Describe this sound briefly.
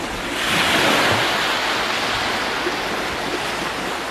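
Ocean surf.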